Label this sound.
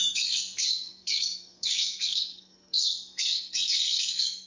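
lovebird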